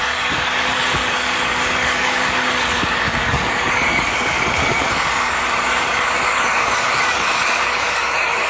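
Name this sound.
truck engine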